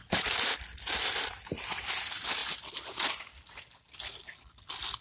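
Irregular rustling and crackling noise in uneven bursts that cuts off suddenly near the end.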